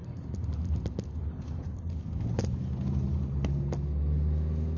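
Car engine and road rumble heard from inside a moving taxi, with a steady low engine hum that grows louder from about halfway through. A few short sharp clicks sound over it.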